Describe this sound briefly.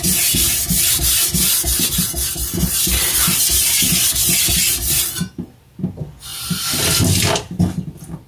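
Steel edge of a CCK Chinese cleaver being stroked back and forth on a whetstone at about 10 degrees, a dense run of scraping strokes to raise a burr.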